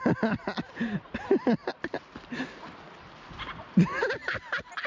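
Backyard chickens clucking in short calls, in a bunch near the start and again about four seconds in, as they are shooed across the yard.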